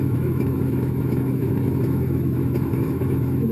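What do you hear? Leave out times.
Harley-Davidson motorcycle's V-twin engine running at highway speed under heavy wind and road noise.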